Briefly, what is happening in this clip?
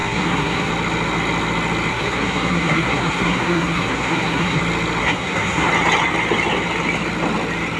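Massey Ferguson 385 tractor's four-cylinder diesel engine running steadily under load as its hydraulics tip the brick-laden trolley.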